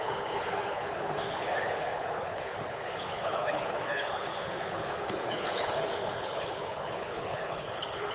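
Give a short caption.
Racket strikes on shuttlecocks, sharp clicks at irregular intervals, from several badminton courts, over a steady murmur of voices echoing in a large sports hall.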